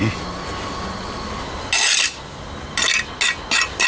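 A steel bricklaying trowel scraping and striking mortar and brick on a brick arch: one longer scrape about halfway through, then short sharp strokes about three a second near the end.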